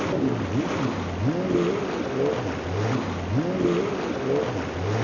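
Twin Mercury 250 outboard motors running hard, their pitch rising and falling over and over, about once a second, as the boat crosses rough waves. Rushing spray and waves sound underneath.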